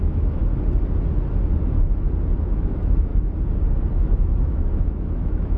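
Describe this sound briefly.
A car driving in the rain: a steady low rumble of road and engine noise, with an even hiss of tyres and rain over it.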